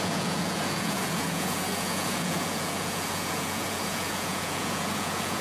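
Steady din of fire trucks' diesel engines running at the scene, with a continuous hiss of water from the aerial ladder streams.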